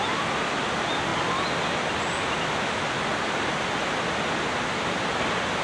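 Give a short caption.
Steady rush of flowing water.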